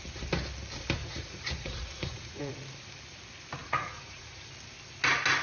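Metal spatula scraping and stirring in a wok where shiitake mushrooms and garlic are frying with a faint sizzle: scattered scrapes and clicks at first, as stuck residue is scraped off the pan. Near the end, quick loud stirring strokes begin, about four a second.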